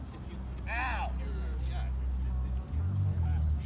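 Low steady drone of city traffic, an engine hum that shifts up briefly about three seconds in, with a short raised voice call about a second in.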